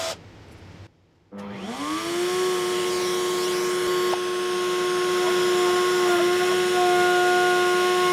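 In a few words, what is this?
router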